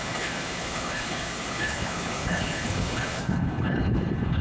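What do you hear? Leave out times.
NJ Transit commuter train, an ALP-46A electric locomotive with bi-level coaches, getting underway from the station with a steady electric hum.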